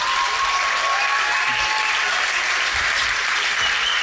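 Live comedy-club audience applauding steadily, with a couple of faint high whistles over the clapping.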